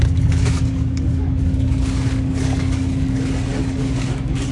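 Steady low hum of shop machinery with one constant tone, and faint rustling over it.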